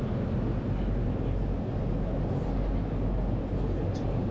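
Steady low rumble of the Penang Hill funicular railcar running, heard from on board.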